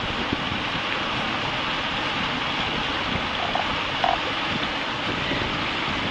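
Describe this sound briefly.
River water rushing steadily through a shallow rapid.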